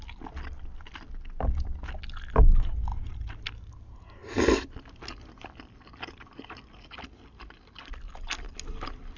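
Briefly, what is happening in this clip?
Close-miked chewing and mouth sounds of someone eating spicy braised chicken and rice, with frequent small clicks and taps of wooden chopsticks against plastic takeout containers.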